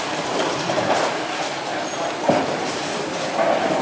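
Bowling alley din: balls rolling and pins clattering across the lanes. A sharp thud about two and a half seconds in is a bowling ball landing on the lane at release, and it then rolls on.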